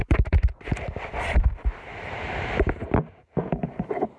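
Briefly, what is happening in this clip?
Handling noise of a phone and earbud microphone being moved about.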